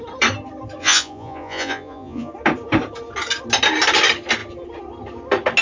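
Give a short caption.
Light clinks and knocks of glass dishes and cutlery being handled, scattered and irregular.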